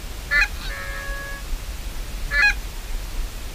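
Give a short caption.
Canada goose honks.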